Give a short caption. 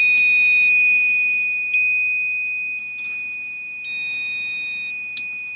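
Piezo buzzers of a homemade 7400-logic drum machine sounding a high-pitched beeping tone.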